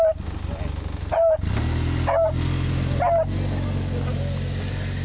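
Beagle barking in short single barks, about one a second, four times. From about a second in, a steady low engine hum runs underneath.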